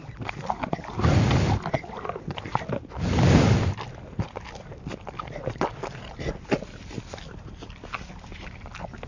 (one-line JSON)
{"title": "Yville-sur-Seine, France - Cow eating", "date": "2016-09-17 17:30:00", "description": "A cow is eating apples we give. Gradually this cow is becoming completely crazy, as it likes apples VERY much. When we went back to the travel along the Seine river, this poor cow was crying loudly !", "latitude": "49.40", "longitude": "0.87", "altitude": "9", "timezone": "Europe/Paris"}